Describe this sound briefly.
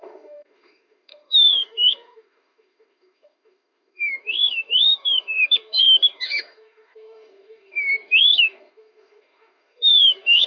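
Pied bushchat (decu) singing prolifically.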